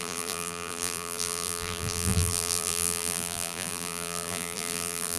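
Water running steadily through a garden hose, over a steady low hum, with a single dull thump about two seconds in.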